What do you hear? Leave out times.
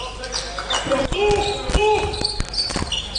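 A basketball bouncing on the hardwood court floor, heard as a series of irregular sharp knocks, with faint voices of players calling out on the court.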